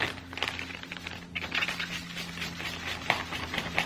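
Salt shaken from a flip-top shaker into a plastic zip-top bag of potatoes: a dense patter of rapid small ticks, grains and shaker rattling against the plastic, with a sharper click near the end.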